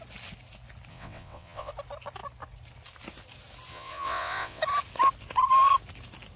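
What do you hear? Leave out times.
A flock of backyard hens clucking and calling while they feed on black soldier fly larvae, with short pecking clicks throughout.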